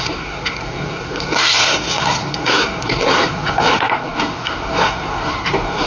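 Buttered toast being bitten and chewed, with crunching sounds, and a sharp click about three and a half seconds in as a table knife is set down on a wooden chopping board.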